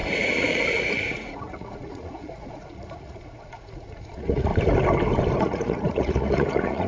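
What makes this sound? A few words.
scuba regulator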